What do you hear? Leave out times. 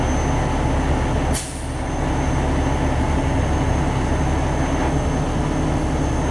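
Heavy diesel engine running steadily.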